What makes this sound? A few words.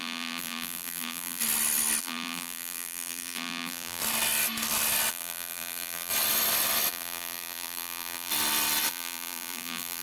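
wood lathe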